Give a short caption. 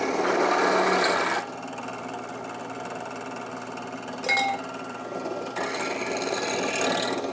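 Bench drill press motor running with a steady hum while drilling a hole in a metal tube.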